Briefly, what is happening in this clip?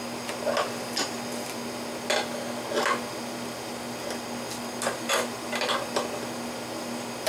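Irregular sharp metallic clicks and taps of a small hand tool working a nut onto the handle bolt of an aluminium electric tortilla press as it is assembled.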